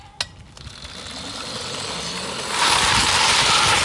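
Electric go-kart, driven by a 24-volt pallet-jack motor, pulling away, with a click about half a second in and then a building noise that turns into a loud, steady hiss of knobby ATV tyres sliding across asphalt in a power slide for the last second or so.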